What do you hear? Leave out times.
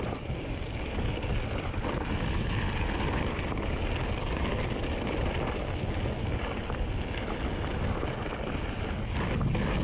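Wind rushing over the microphone of a camera on a moving mountain bike, over a steady low rumble from the tyres rolling on a rough trail, with a few faint knocks.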